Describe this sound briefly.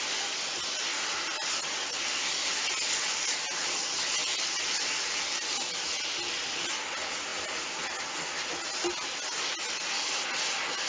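Sauce and egg noodles sizzling and hissing in a hot Lodge 9-inch cast iron mini wok as the noodles are tossed with a wooden spoon.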